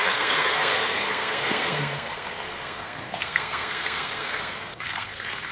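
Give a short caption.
Milk poured from a mug into hot ghee in an aluminium kadhai, splashing and sizzling as it hits the hot fat.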